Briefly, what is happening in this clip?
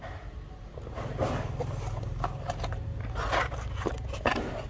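Cardboard shipping box being opened by hand: the flaps are pulled back and the cardboard scrapes and crackles in about half a dozen short bursts, over a low steady background rumble.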